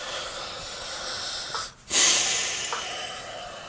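A man's breathy laugh through the nose: a long, steady exhalation, a brief break, then a second, louder exhalation that fades away.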